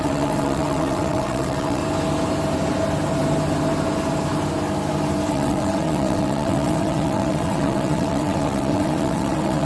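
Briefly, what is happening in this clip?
Bosch Serie 6 WAT28490NL washing machine spinning a load at high speed on its 1400 rpm spin-only programme: a steady motor whine over a drum hum.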